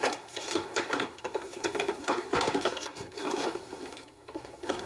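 Light plastic clicks and knocks of an ink cartridge being pushed into the cartridge holder of a Canon TS302 inkjet printer, an irregular string of small taps and rattles.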